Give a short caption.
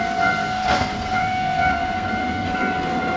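Japanese railway level crossing's warning bell ringing continuously in a rapid repeating pattern.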